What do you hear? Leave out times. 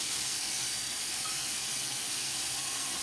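CNC milling machine spindle running.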